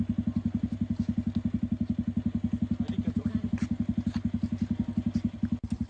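Homemade buggy's 110cc petrol engine idling with an even, fast chug, about ten beats a second.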